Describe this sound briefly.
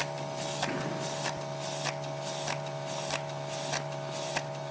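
DTJ-C semi-automatic capsule filling machine running.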